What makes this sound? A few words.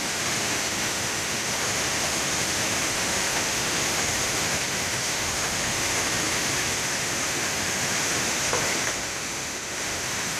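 hail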